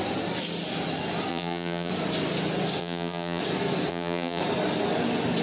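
A steady low rumbling hum, with faint rustles and light clicks of a cloth wiping a TV stand and a remote being picked up.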